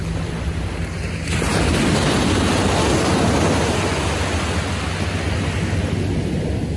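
Small waves on a calm sea breaking and washing up a sandy beach. The surf swells about a second in, peaks, and slowly fades as the water slides back.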